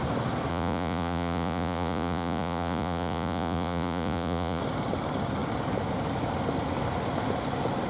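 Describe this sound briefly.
Steady rush of breaking surf and wind on the microphone, an even noise with no clear engine note standing out.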